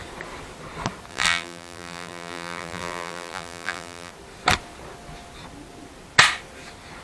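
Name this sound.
ski bindings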